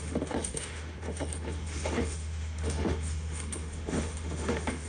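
A young dog pawing and scratching at the carpet and the base of a couch to reach a toy stuck underneath: irregular scrapes and scuffles, a few of them sharper.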